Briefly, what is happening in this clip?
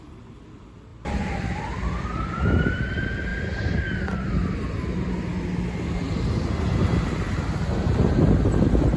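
UK police sirens in two takes.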